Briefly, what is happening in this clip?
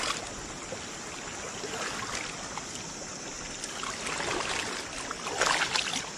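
Shallow seawater lapping and trickling among rocks in a tide pool, with a couple of louder sloshes.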